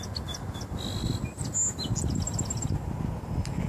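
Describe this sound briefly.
Wind rumbling and gusting on the microphone.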